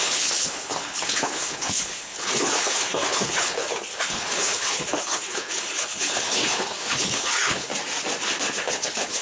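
Heavy rubber clothing rustling and creaking as the wearer moves about and takes hold of an exercise bench, in irregular swishes with scattered small knocks.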